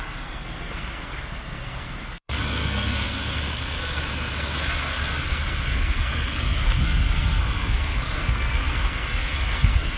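Wind buffeting the microphone: a low, gusting rumble that starts abruptly after a brief dropout a little under two and a half seconds in and grows louder in the second half.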